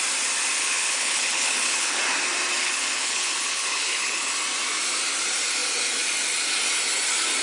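Oxy-acetylene cutting torch on a CNC cutting table hissing steadily as it burns through steel plate. The sound cuts off abruptly near the end.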